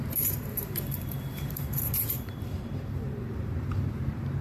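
Chopped onions going into hot mustard oil with spluttering mustard and cumin seeds in a stainless steel pan and stirred with a spatula: a burst of crackling and metallic clinks against the pan from about half a second to two seconds in, then quieter stirring.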